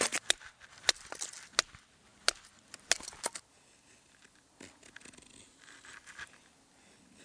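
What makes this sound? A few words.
hand saw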